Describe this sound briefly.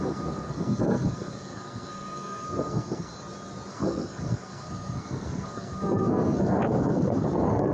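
Comeng electric suburban train pulling away, its motors and wheels running as the carriages move off, under a thin steady tone.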